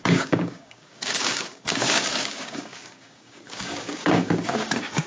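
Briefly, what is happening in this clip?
Tissue paper in a cardboard shoebox rustling and crinkling as it is handled, in irregular bursts with a few sharp knocks.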